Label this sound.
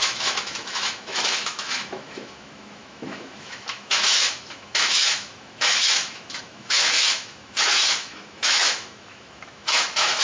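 aluminium foil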